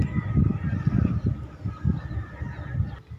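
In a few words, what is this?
wind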